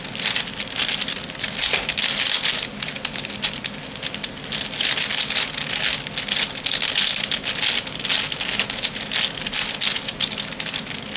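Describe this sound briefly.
Black V-Cube 5 (5x5x5 puzzle cube) being turned by hand at a slow, steady pace: a continuous run of plastic clicks and clacks as its layers turn, coming in uneven clusters.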